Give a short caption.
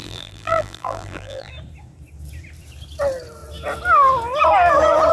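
A pack of rabbit-hunting dogs baying, several voices overlapping.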